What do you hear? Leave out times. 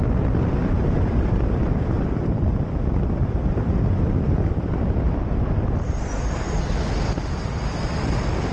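Honda Varadero motorcycle being ridden along a gravel road: a steady rush of wind on the microphone over the running engine, swelling and dipping in loudness.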